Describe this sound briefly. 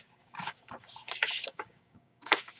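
Paper rustling and crinkling as the pages of a file-folder junk journal are turned and its tag cards and envelope inserts are handled: a run of irregular short rustles and soft taps.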